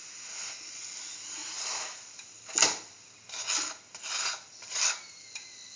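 A flatbread being turned and shifted around a hot metal pan, scraping against the pan in a series of short rasping strokes, the sharpest about two and a half seconds in and three more quick ones after it, over a faint sizzle.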